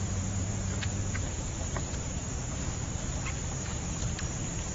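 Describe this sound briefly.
Steady high-pitched drone of an insect chorus from the swamp woods, with a low steady hum underneath and a few faint clicks.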